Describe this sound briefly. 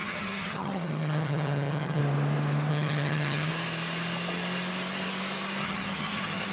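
Nissan 240SX's turbocharged engine heard from inside the cabin as the car drives on track.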